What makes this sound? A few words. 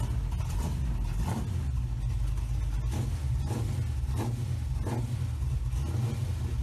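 car engine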